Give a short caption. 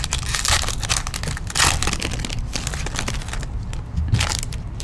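A foil trading-card pack wrapper being torn open and crinkled by hand.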